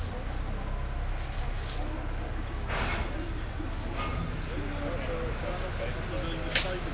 balk: radhuisstraat/van swinderen straat - the city, the country & me: sound walk
evening market, sound walk
the city, the country & me: july 24, 2015